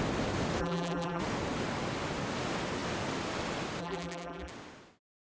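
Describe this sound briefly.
Ocean surf washing onto a beach, a steady rushing noise.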